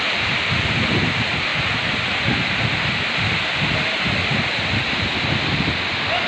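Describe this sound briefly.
A tall waterfall plunging into its pool: a steady, loud rush of falling water. Irregular low rumbles of wind buffet the microphone under it.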